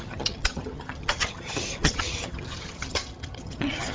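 Close-miked eating sounds of two people eating rice and fish curry by hand: wet chewing and mouth clicks, with irregular smacks and squishes.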